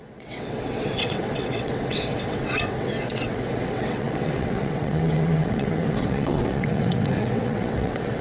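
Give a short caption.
Eating sounds.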